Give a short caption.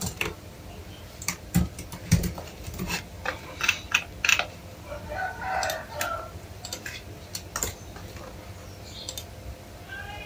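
Laptop keyboard keys tapped and a computer mouse clicked, in irregular runs of light clicks.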